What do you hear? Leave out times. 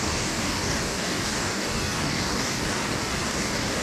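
Water pouring over a low river weir: a steady, even rushing noise.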